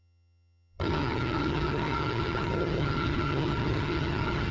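Wind rumbling on the microphone of a camera riding along on a moving bicycle, with a steady thin whine over it. It cuts in suddenly about a second in, after silence.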